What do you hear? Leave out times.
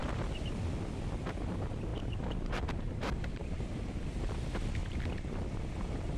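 Rough sea surf breaking and washing on the shore, under heavy wind buffeting the microphone.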